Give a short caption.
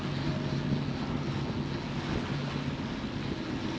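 Twin 150-horsepower outboard motors running at a steady trolling speed, a low drone, with the wake rushing behind and wind on the microphone.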